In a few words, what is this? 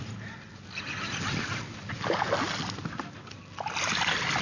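fish splashing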